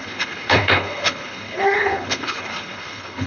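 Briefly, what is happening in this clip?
Sharp clatters of cookware.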